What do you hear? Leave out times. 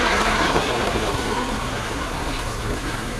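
Lukewarm water pouring from a measuring cup into a hot pot of cabbage and frying sausage, with the sizzling and bubbling dying away as the water cools the pot.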